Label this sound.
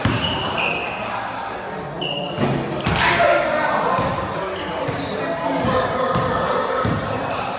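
basketball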